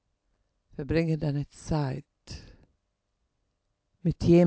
Speech > Solo speech
FOR FREE. verbirnge deine Zeit nur mit jemandem, der stunden fahrien würde nur um dich kurz sehen zu können. If you like, thank you !!!